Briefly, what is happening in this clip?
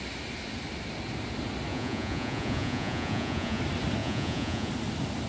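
Storm surf.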